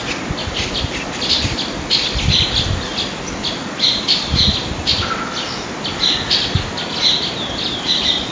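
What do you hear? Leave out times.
Small birds chirping.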